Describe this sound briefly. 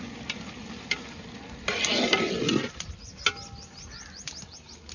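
A long-handled metal ladle stirring a large aluminium pot of cooked sweet rice.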